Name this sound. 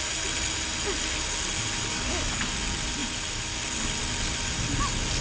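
drill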